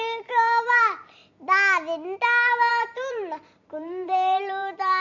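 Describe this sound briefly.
A young girl singing without accompaniment, in long held notes with pitch slides, phrase by phrase with short breaks between them.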